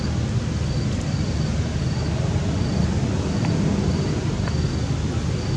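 Steady low outdoor rumble, with a faint high-pitched chirp repeating a little under twice a second.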